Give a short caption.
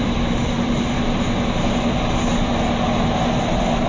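Doha Metro train running through an underground tunnel, heard from inside the carriage.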